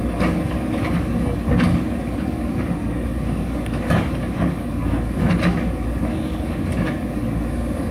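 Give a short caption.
JCB backhoe loader's diesel engine running steadily under hydraulic load.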